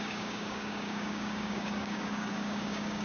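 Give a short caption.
A car engine idling steadily.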